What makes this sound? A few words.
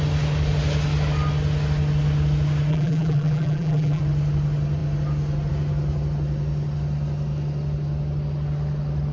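freight train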